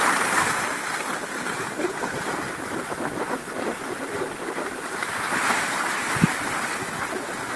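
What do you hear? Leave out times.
Steady rushing hiss of skis sliding over snow and air moving past a phone microphone while skiing, swelling and easing slowly.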